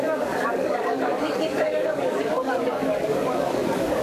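Voices talking over one another: general chatter of people in a hall.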